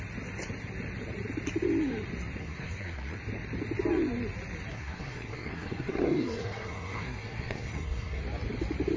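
Feral pigeons cooing: five low calls about two seconds apart, each falling in pitch, over a steady low outdoor rumble.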